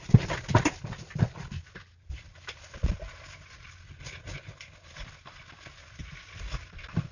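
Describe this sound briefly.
Cardboard boxes and juicer parts being unpacked by hand: irregular knocks and thumps as boxes and parts are set down on a wooden worktop, with packaging rustling and cardboard flaps scraping in between.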